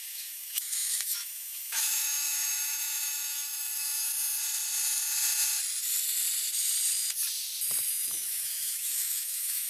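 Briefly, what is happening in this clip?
CNC plasma cutter cutting steel plate.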